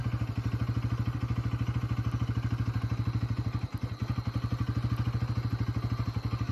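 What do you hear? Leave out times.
Motorcycle engine running steadily while riding along, with a constant low drone.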